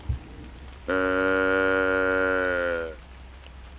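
Two soft knocks, then a hand-held deer call sounded once: a single drawn-out call about two seconds long, held on one pitch and dipping slightly as it fades out.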